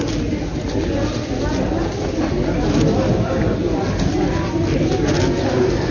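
A 7x7 speed cube being turned quickly by hand, its plastic layers clicking and clattering in quick runs, over a steady background murmur of indistinct voices.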